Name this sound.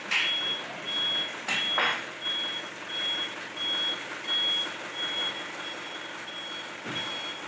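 reversing alarm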